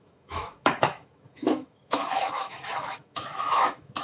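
Metal spoon stirring and scraping through thick coconut gravy in a metal kadai: a few short strokes at first, then longer, continuous scraping from about two seconds in.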